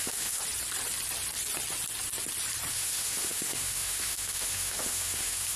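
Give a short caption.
Light rain on a window: a steady soft hiss with many small, irregular drop taps on the glass.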